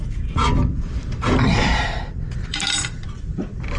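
Metal hand tools clinking and scraping against a Ford F-150's front brake caliper and C-clamp. There is a longer rasping scrape about one and a half seconds in and a sharp metallic clink near three seconds.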